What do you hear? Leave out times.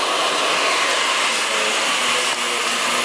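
Hand-held hair dryer blowing steadily on a hot setting, its rushing sound wavering slightly as it is moved quickly over the hair.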